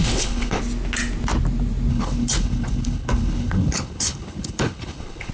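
Marker pen scratching on paper as a checkbox is ticked, in a few short strokes, with some paper handling.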